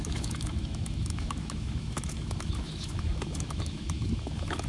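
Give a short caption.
Scattered light clicks and taps of a sabiki fishing rig and line being handled on the concrete, over a steady low rumble.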